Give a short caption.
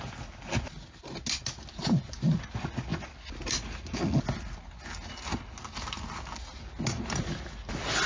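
Nylon replica Savior rifle carrier being handled with gloved hands: fabric rustling and scuffing, with scattered sharp clicks and taps.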